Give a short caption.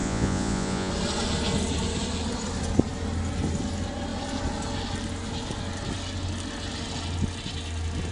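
Helicopter passing overhead.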